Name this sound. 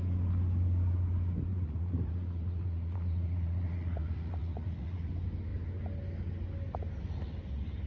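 engine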